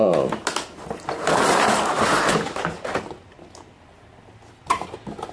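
A cardboard toy box being opened and its plastic figure tray slid out: scattered clicks, then a rustling scrape of card and plastic lasting about a second and a half, and a sharp tap near the end.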